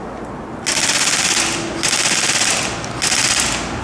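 Airsoft gun firing three short full-auto bursts of rapid, evenly spaced shots, the last burst the shortest.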